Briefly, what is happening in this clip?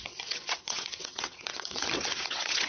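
Colored origami paper crinkling and rustling as it is folded and pressed into creases by hand, in irregular bursts with short pauses.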